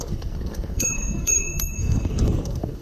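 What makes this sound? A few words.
bicycle bell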